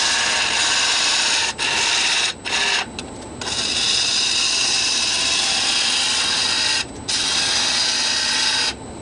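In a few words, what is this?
wood lathe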